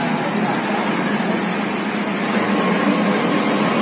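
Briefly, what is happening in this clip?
Jalebi batter sizzling in a kadai of hot oil as it is piped in from a cloth bag.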